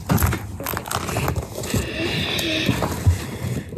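Plastic pocket pages of a trading-card binder crinkling and rustling as they are turned, with scattered light clicks and taps.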